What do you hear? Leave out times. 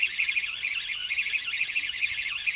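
A dense, unbroken chorus of fast, high-pitched chirping from animals.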